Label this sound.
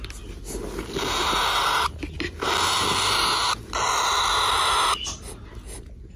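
cockatiel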